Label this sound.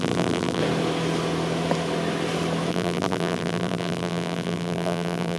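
vehicle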